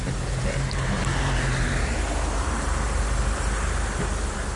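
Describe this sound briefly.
Car engines idling close by.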